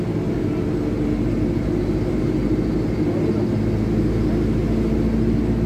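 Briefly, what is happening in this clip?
Rear-mounted four-cylinder Mercedes-Benz OM-924 LA turbo diesel of a Mercedes-Benz OH1621L city bus with a free-flowing exhaust, running on the move and heard from inside the passenger cabin. It makes a steady engine drone, and a deep low rumble comes and goes.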